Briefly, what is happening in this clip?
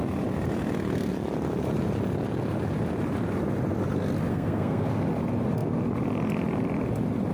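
Steady wind rush on the microphone mixed with the engine drone of a Suzuki Smash 115 underbone motorcycle riding at speed.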